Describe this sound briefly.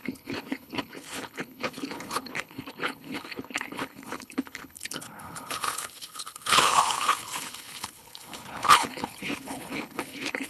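Close-miked crunching and chewing of crispy fried food, with loud crackling bites.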